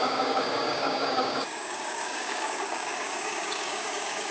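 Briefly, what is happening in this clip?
1/10 scale RC crawler driving over rocky dirt: steady whine of its electric motor and gearbox, with a high squeal, changing abruptly a few times.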